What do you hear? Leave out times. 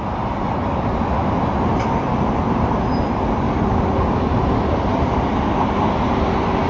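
Boeing 777F freighter taxiing, its two GE90 turbofan engines at low taxi power: a steady rumbling rush with a faint whine over it.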